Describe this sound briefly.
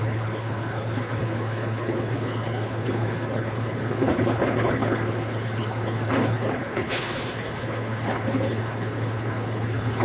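Mack/Leach rear-loader garbage truck idling with a steady diesel hum.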